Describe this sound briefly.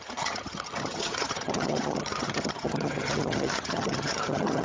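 Mountain bike rattling and knocking over a rough dirt trail, tyres running on the ground.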